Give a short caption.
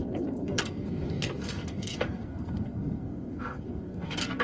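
Siberian huskies drinking from a water bowl.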